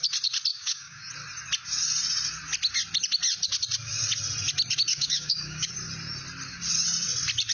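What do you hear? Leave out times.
Olive-backed sunbird (sogon) giving its rapid, scratchy ngriwik twittering nonstop.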